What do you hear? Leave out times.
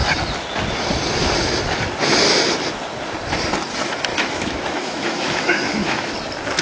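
Rifle shots on a shooting range.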